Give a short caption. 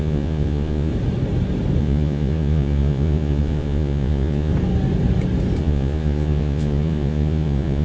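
Steady cabin rumble of an Embraer 190SR jet taxiing, its General Electric CF34 turbofan engines at idle, heard from inside the cabin beside the engine.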